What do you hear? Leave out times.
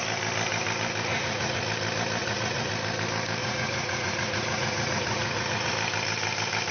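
Small-capacity 250 cc four-cylinder motorcycle engine fitted in a handmade mini bike, running steadily at a fast idle.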